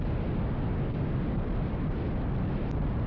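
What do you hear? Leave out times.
Loud, steady wind rush and low rumble on the microphone of a camera on a moving vehicle.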